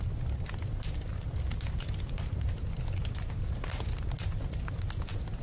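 Campfire crackling: irregular sharp pops and snaps over a low steady rumble.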